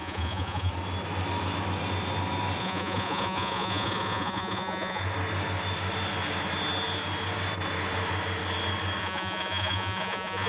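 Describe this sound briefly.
Southern Pacific diesel-electric freight locomotives running under power: a steady, loud low drone with rail and wheel noise, heard from a car driving alongside the train, so road noise mixes in.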